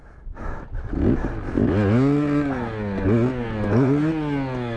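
KTM 300 XC TPI two-stroke single-cylinder dirt bike engine revving in repeated bursts, pitch rising and falling, while the bike is stuck in deep snow.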